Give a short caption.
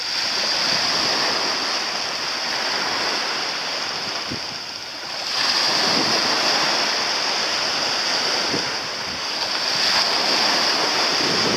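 Small waves washing onto a sandy beach.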